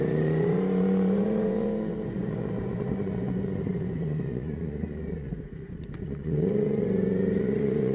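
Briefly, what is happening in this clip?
Yamaha R1's inline-four engine through an Akrapovic exhaust, on the move.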